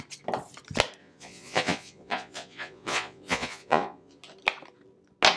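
Tarot cards being slid and picked up off a tabletop: an irregular run of soft papery slaps, clicks and scrapes, with one louder slap about five and a half seconds in.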